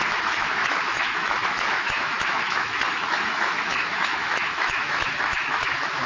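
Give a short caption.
A crowd applauding steadily, an ovation for the law enforcement officers in attendance.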